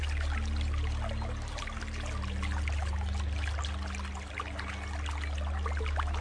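Stream water trickling and splashing over rocks in a small cascade, with a steady low rumble underneath.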